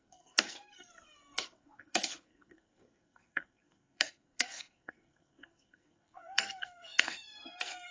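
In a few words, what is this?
cat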